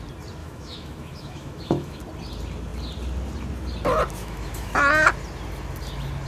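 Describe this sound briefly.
Chickens clucking now and then.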